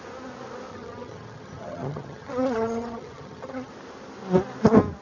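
Honeybees humming over an open hive: a steady drone, louder about two to three seconds in as bees fly close. Two sharp knocks near the end are the loudest sounds.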